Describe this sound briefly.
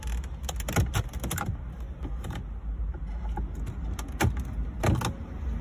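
Plastic dashboard trim clips of a 2013 Hyundai Santa Fe popping loose as the panels around the stereo are pried off: a series of sharp clicks and snaps at irregular intervals over a steady low rumble.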